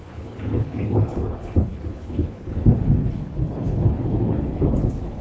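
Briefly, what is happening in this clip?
Thunder rumbling through heavy rain.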